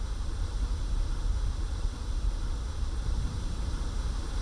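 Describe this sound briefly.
Loud, steady low rumble with a hiss above it, a sound-design drone on a film soundtrack.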